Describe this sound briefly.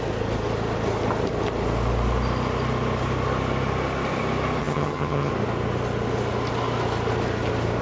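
Honda Dio scooter's single-cylinder engine running as it rides slowly along a street, with road and wind noise.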